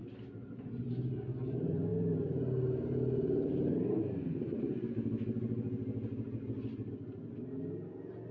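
A motor vehicle's engine running, growing louder to a peak about three and a half seconds in and then easing off.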